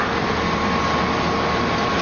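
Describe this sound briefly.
Diesel engines of fire trucks with their aerial ladders raised, running steadily: a loud, even drone with several steady tones over a low rumble.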